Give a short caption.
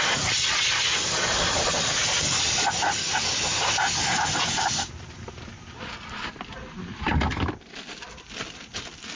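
Mini cyclone vacuum cleaner running, its hose and narrow nozzle sucking leaves and debris out of a car's blower housing, with scattered clicks.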